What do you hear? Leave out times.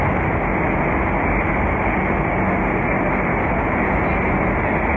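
Steady city street traffic noise: cars passing on a busy road.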